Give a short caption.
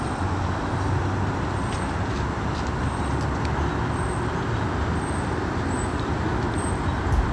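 Steady low rumble of distant road traffic.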